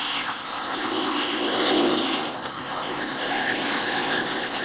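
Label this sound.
running water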